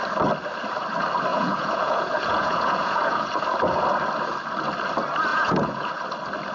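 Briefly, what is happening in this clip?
Canoe polo kayak being paddled hard: double-bladed paddle blades striking and splashing the water, heard as irregular knocks over a steady rush of water along the hull.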